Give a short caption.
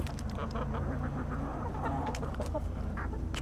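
A flock of backyard hens clucking and calling over one another in short, overlapping calls, with scattered sharp clicks and a low steady hum underneath.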